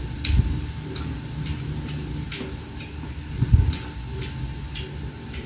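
A person chewing food, with sharp mouth clicks about twice a second, broken by short pauses. Two dull low thumps come about half a second and about four seconds in.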